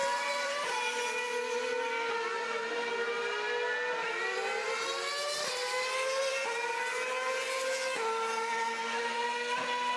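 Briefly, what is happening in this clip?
Formula One cars' 2.4-litre V8 engines running at high revs. The pitch climbs through each gear and drops suddenly at every upshift, and several cars are heard at once.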